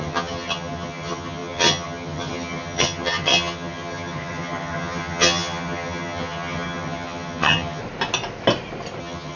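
Stainless steel cooking pot being stirred with a metal ladle, its lid held just above: scattered sharp clinks of metal on metal, about seven in all.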